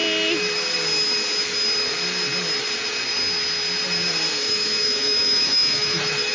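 Upright vacuum cleaner running on carpet: a steady motor whine over an even rushing noise.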